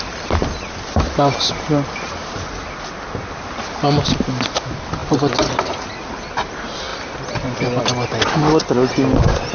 El Cajas national park, Llaviucu Lake.
Returning from the river west from the lake, I met a family of fishermen which were staying at the dock for the night.
Recorded with TASCAM DR100 built-in mics and a homemade windshield.
4 September, 18:30